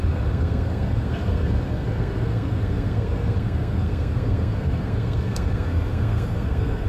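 Steady low rumble of a freight train's hopper and tank cars rolling slowly past, heard from inside a car.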